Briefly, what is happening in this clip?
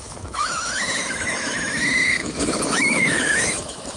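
Arrma Kraton 6S RC monster truck's brushless electric motor whining in repeated rising and falling sweeps as it speeds up and slows down, in several hard surges.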